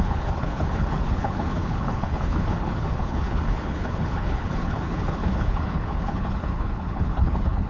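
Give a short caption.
A car driving over a bridge, heard through an open window: a steady low rumble of tyres and engine with rushing air.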